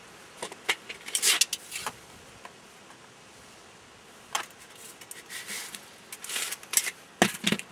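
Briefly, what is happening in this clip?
Stainless steel double-wall chimney pipe sections clinking and scraping as they are handled and worked together: an irregular scatter of sharp metallic clicks and rattles.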